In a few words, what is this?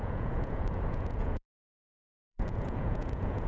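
waterfall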